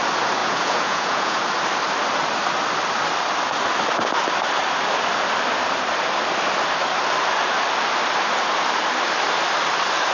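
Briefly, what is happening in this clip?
Steady hiss of rain falling during a thunderstorm, with no thunder heard.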